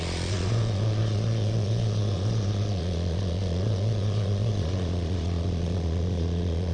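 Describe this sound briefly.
String trimmer running and cutting grass along the edge of a concrete path, over the steady drone of a petrol rotary lawn mower engine.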